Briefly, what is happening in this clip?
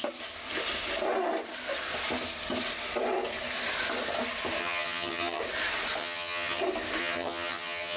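Chicken masala sizzling as it is fried down in a metal pot, while a metal spatula scrapes and stirs it against the pot's sides and base.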